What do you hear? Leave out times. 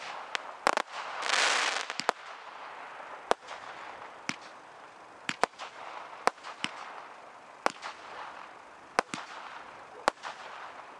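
Bright Star Fireworks 'Slammer' 25-shot barrage cake firing: a rapid series of sharp launch thumps and bursts, with hissing tails and glitter crackle between the shots.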